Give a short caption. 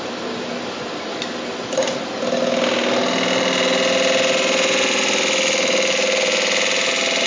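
A wood lathe running with a large wooden blank spinning.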